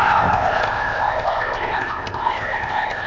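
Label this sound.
crowd shouting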